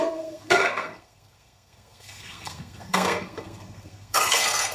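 A blue plastic colander and a pot knocking twice in a kitchen sink, then short rushes of water as the ramen noodles' cooking water is poured off through the strainer, the longest rush near the end.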